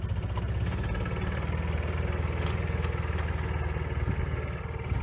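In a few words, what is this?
engine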